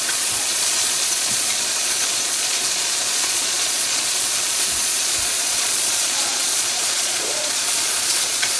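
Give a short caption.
Chicken pieces sizzling steadily in a hot nonstick frying pan as they are turned over one by one with tongs.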